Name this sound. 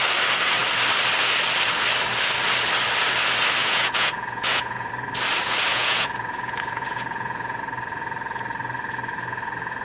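airbrush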